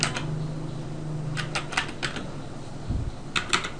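Computer keyboard keys typed in short irregular runs: a few clicks at the start, several more around the middle and a quick cluster near the end.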